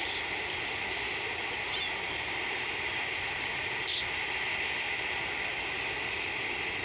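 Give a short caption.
Steady evening chorus of small calling animals, a continuous high-pitched trilling buzz.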